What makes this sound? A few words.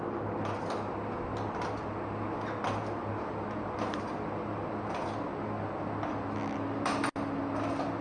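metal tools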